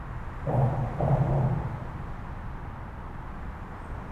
Court-St.-Étienne, Belgique - N25 à Suzeril
A dense trafic on the local highway, called N25. The bangs sounds are coming from a bridge.
Belgium, 3 October